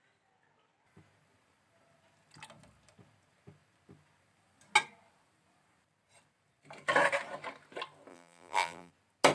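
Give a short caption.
Metal ladle scraping and clinking against the inside of an aluminium pressure cooker as meat, onions and spices are stirred together.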